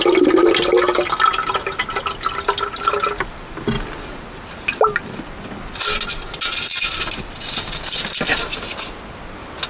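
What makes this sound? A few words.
water tap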